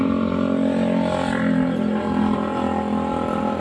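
Motorcycle engine running steadily at a constant pitch.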